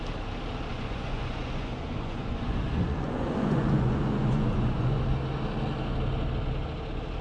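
Heavy rotator tow truck's engine running steadily. About two and a half seconds in it speeds up and holds a higher, louder hum for a few seconds, then eases off near the end, as it drives the boom hydraulics lifting a pickup on rigging.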